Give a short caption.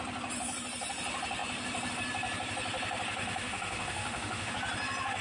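Stationary engine running steadily with a rapid, even knock, driving a home-built band saw.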